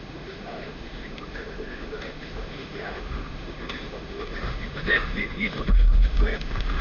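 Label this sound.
wind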